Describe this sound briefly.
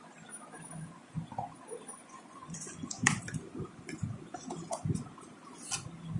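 Scattered clicks and short plastic crackles from handling a smartphone as the protective film is pulled off its screen.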